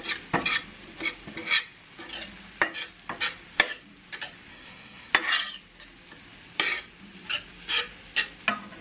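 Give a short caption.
Ground beef sizzling in a stainless steel pan as a metal slotted spatula stirs in taco seasoning.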